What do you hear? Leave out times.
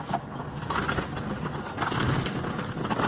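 Caterpillar excavator's diesel engine running under load while its bucket picks through demolition rubble, with repeated clanks and crashes of steel, wood and sheet metal being grabbed and dropped.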